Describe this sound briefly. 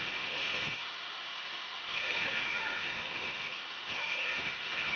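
Angle grinder with a diamond blade cutting tile: a steady, loud grinding whine.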